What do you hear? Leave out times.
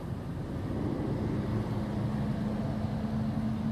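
Motor vehicle traffic.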